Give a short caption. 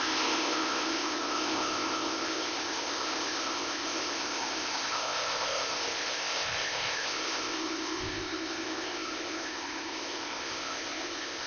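Handheld iTeraCare terahertz health blower running steadily: a continuous rush of blown air with a steady hum under it, like a hair dryer.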